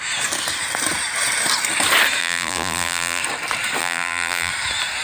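Remote-control Terra Climber toy driving over dry leaves, twigs and rocks: its small electric motor running while its spiky wheels crunch and crackle through the leaf litter, with scattered clicks.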